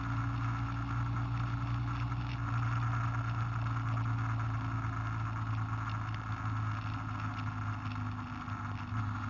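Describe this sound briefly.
Car engine running steadily at cruising speed with road noise, heard from inside the cabin.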